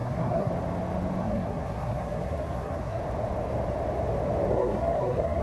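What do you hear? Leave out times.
Steady low background rumble with no distinct events, outdoor ambient noise on the camera's microphone.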